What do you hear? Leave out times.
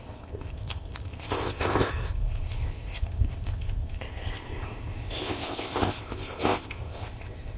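Close-miked eating of jjajang tteokbokki.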